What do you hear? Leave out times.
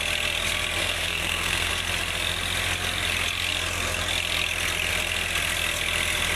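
Massey Ferguson tractor's diesel engine running steadily under load while it pulls an MP (mouldboard) plough through the soil.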